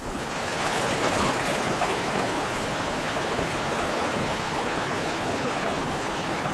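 A steady, loud rushing noise with no pitch or rhythm, setting in right after a sharp click at the start and holding even throughout.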